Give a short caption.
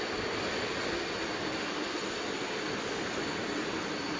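Passenger train behind an EP07 electric locomotive rolling into the station and slowing, its carriages rumbling past with a steady high-pitched squeal from the braking wheels.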